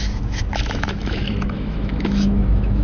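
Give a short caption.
Scattered knocks and scrapes of a freshly landed shad flopping on a boat deck while the line and jig are handled, over a steady low hum.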